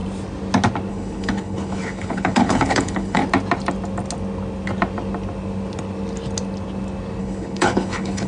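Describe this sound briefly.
Serving ladle knocking and scraping against the rice cooker's inner pot and the plate while stewed vegetables and ground lamb are dished up: scattered sharp clicks.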